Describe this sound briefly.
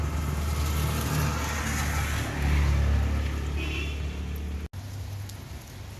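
Steady rain with vehicles passing on a wet road.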